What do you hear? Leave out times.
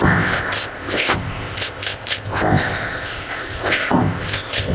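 Squash rally: rackets striking the ball and the ball hitting the walls make many sharp knocks in quick, irregular succession.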